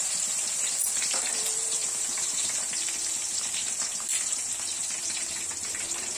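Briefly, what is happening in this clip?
Wet ground herb paste sizzling and frothing in hot coconut oil in an aluminium pot, a steady hiss that slowly eases. A metal spoon clicks against the pot now and then.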